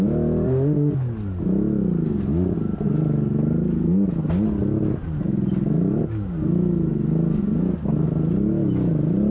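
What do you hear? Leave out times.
Can-Am Maverick R UTV's turbocharged three-cylinder engine, heard from inside the cab, revving up and down over and over as it is driven through rocks, with scattered knocks and clatter from the vehicle.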